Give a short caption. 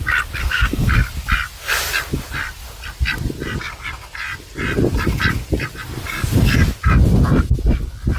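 Pen-kept mallard ducks quacking and chattering in quick runs of short calls.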